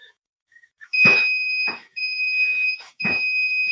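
Workout interval timer sounding its end-of-round signal: three long, steady, high-pitched beeps, each just under a second, one after another, starting about a second in.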